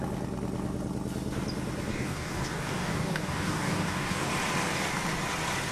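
Ford Mustang Bullitt's 5.0-litre V8 running through its exhaust just after start-up. From about one and a half seconds in, the car drives toward and past close by, with road noise building over the engine.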